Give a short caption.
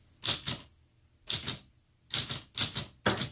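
Old manual portable typewriter, its keys struck one at a time by a single finger. About seventeen sharp clacks come at a slow, uneven pace, with short pauses between groups.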